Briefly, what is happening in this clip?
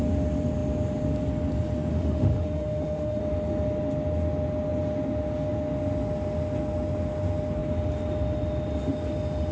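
Steady rumble of a moving vehicle heard from inside the cabin.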